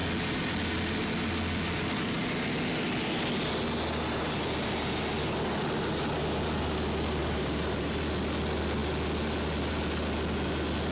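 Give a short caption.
Cabin noise of a Beechcraft Duchess in flight: the steady drone of its twin piston engines and propellers, heard from inside the cockpit.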